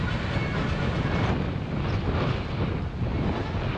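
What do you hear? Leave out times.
Steady road-traffic rumble mixed with wind on the microphone of an action camera travelling along a busy street.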